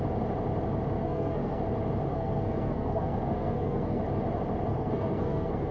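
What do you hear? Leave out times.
Caterpillar C9 inline-six diesel of a 2004 Neoplan AN459 articulated bus, heard from inside the bus, running steadily with a constant drone.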